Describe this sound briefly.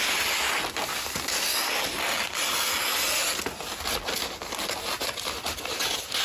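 Scissors cutting through a long sheet of wrapping paper, with the paper crinkling and rustling as it is handled.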